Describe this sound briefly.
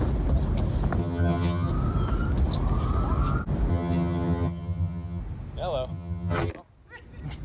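Wind buffeting a phone microphone as a low rumble, with brief snatches of voices.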